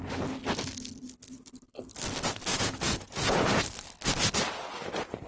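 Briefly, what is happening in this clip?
Rustling and scraping noises right against a phone's microphone as the phone is handled.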